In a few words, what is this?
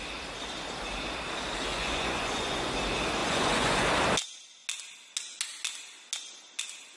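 surf and crabs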